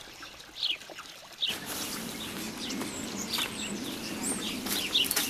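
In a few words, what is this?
birds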